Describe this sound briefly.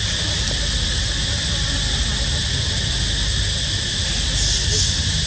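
Steady, unbroken insect chorus: a shrill drone at several high pitches, with a few faint ticks here and there.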